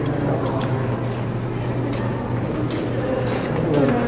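Indoor gallery room tone: a steady low hum with faint, indistinct voices and scattered light clicks of footsteps on a hard floor.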